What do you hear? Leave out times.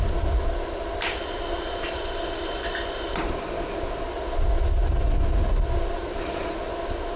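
LaserStar iWeld 100-joule jewelry laser welder at work welding white gold wire onto a ring's prongs: a steady machine hum with five sharp clicks spread through, a high whine between two of them, and stretches of low rumble.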